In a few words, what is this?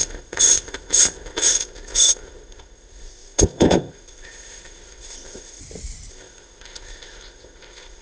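ratchet wrench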